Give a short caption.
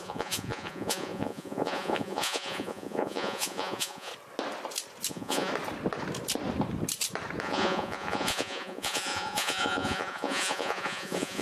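Handgun shots fired in quick pairs and strings with short gaps, each crack sharp and metallic-sounding.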